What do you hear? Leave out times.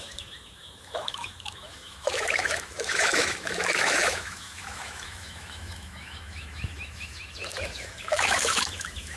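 Irregular bursts of splashing in shallow water from a snake thrashing with a large fish it has seized, which it has taken on more than it can handle. The splashes come in three main spells, with quieter trickling between them.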